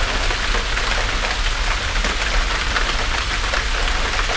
Recordings in the Garage, Malvern, Worcestershire, UK - Rain Jet Mouse
At 3am. a high jet passes as light rain begins. A few paces away the mouse trap in the shed is triggered. The jet continues and the rain falls.
Recorded overnight inside the open garage with a MixPre 6 II and 2 x Sennheiser MKH 8020s
England, United Kingdom, 28 July, 03:02